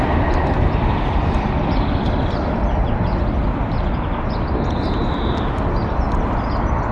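Wind buffeting the microphone in a steady low rumble, with faint, scattered bird chirps above it.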